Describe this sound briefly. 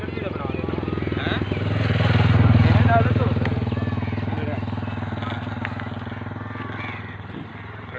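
A motor vehicle engine passing by.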